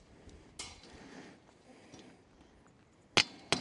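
A hammer striking a steel T-post twice in quick succession near the end, sharp metal blows that begin a run of strikes bending the post's tabs over welded-wire fencing to lock it in place. A brief rustle about a second in.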